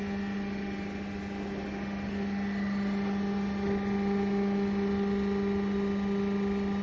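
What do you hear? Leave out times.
Hydraulic power pack of a double-action scrap baler running.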